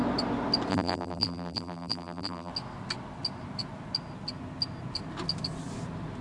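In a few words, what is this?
turn signal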